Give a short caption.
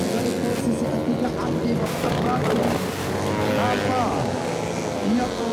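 Several four-stroke 130 cc underbone race motorcycles running hard through the corners, their engines rising and falling in pitch as they rev and pass.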